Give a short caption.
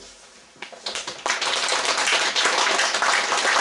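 Audience applauding.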